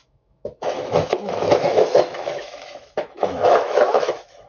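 Dry TVP chunks rattling and rustling as they are scooped and poured with a plastic measuring cup, in two bursts: a longer one of about two seconds, then a shorter one.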